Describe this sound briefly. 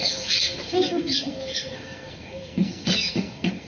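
Short high chirps repeating now and then.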